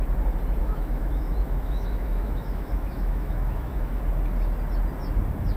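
Small birds chirping faintly, with a quick run of short chirps near the end, over a steady low rumble.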